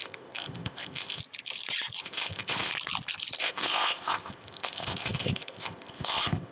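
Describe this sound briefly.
Foil trading-card pack wrapper being torn open and crumpled.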